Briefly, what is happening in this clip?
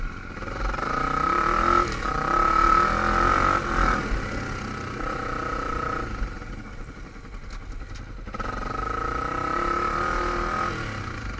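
Dirt bike engine running while being ridden, its pitch rising and falling as the throttle is opened and eased off.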